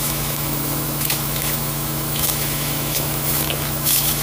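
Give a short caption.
Fingers and long nails squeezing, scratching and tapping a soft foam squishy toy for ASMR, giving scattered soft crackles and sharp clicks.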